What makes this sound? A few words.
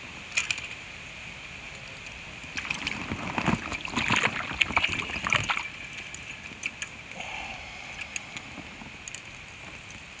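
fish splashing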